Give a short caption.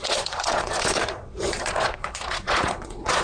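Handling noise from graded comic book slabs being swapped: plastic crinkling and rustling in irregular bursts, with a few light clicks.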